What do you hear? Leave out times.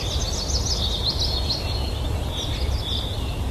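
Several songbirds singing at once, a dense mix of high chirps and trills that keeps going throughout.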